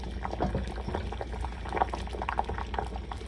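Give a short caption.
Seaweed soup with abalone boiling in an enamelled cast-iron pot over medium-low heat.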